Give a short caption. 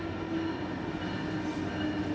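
Diesel-hauled freight train approaching and passing.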